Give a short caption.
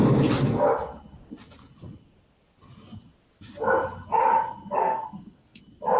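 A dog barking indoors off camera.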